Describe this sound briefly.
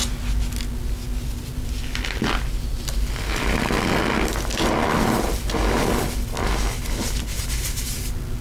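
Cornstarch blocks topped with baking soda being pressed and broken apart by hand, the packed starch crunching and squeaking.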